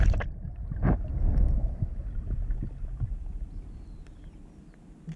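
Water noise picked up by an underwater camera: loud splashy rushes at the start and again about a second in, as water moves and a hand knocks near the housing, dying away to a faint low hiss in the second half.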